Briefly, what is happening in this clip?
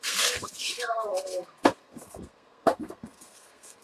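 Rustling of plastic packaging as items are handled.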